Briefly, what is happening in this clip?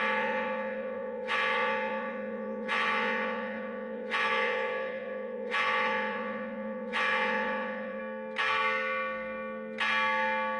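Church bells cast by the Gescher foundry, struck by hammer rather than swung.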